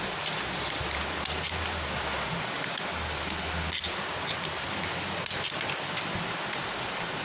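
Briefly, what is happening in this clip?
Scattered light clicks and taps of hands handling gear, at irregular intervals, over a steady background hiss with a faint low rumble at times.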